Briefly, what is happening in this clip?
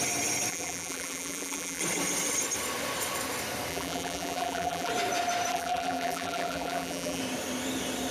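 Metal lathe turning a steel rear-axle flange while the carbide tool bit faces it, the cut giving off high, steady squealing tones over the machine's running noise.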